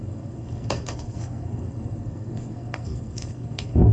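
Small paper lottery slips being handled, with faint rustles and light clicks scattered through, then a louder low thump about four seconds in.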